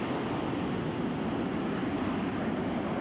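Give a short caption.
Boeing EC-135H Stratotanker's four jet engines at full power as it climbs away after takeoff, a steady loud roar.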